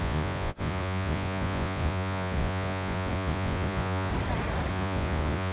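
Steady rush of Niagara's Horseshoe Falls pouring over the brink, with wind buffeting the microphone. The sound drops out for an instant about half a second in, then carries on.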